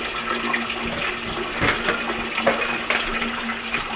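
Kitchen tap running steadily into the sink, with a few sharp knocks and clatters of a plastic colander and glass bowl being handled, about one and a half and two and a half seconds in.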